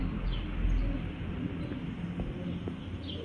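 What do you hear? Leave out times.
Birds calling.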